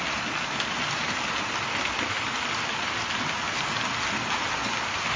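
Model trains running on the track: a steady rushing rattle of wheels and motors.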